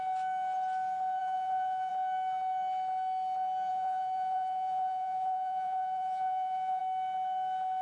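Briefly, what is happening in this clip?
Railway level-crossing warning sounder giving one steady, unbroken tone, the alarm that runs while a train is passing the crossing.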